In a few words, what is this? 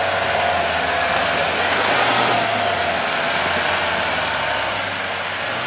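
spinning wheel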